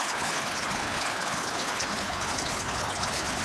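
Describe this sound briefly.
Water trickling and splashing steadily in a small fountain.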